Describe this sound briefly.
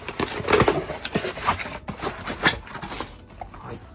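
Handling noise as a folded canvas-style tote bag is pulled out of a cardboard box and unfolded: rustling and scraping of cardboard and stiff coated fabric.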